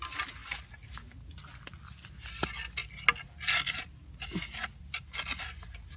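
Short-handled hoe chopping and scraping into dry dirt at the mouth of a burrow: a run of irregular chops and scrapes, with one sharper strike about three seconds in.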